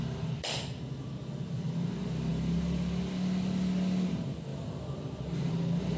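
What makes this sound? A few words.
traffic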